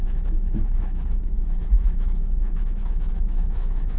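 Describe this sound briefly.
Graphite pencil scratching across drawing paper in quick, irregular shading strokes, over a steady low hum.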